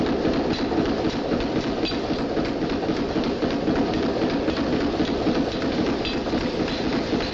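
Continuous dense mechanical clattering, steady in level with no pauses.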